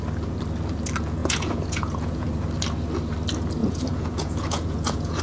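Close-miked eating: two people biting into and chewing boiled vegetables, with many irregular wet mouth clicks and smacks.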